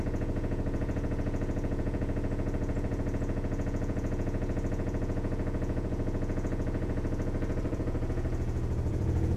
Sound effects > Other mechanisms, engines, machines
washing machine centrifugation phase
A washing machine during its final centrifugation phase, recorded at various angles while staying some time in each position. Might have other noises near the end. Recorded with Zoom H2.
centrifugation, centrifuge, machine, washing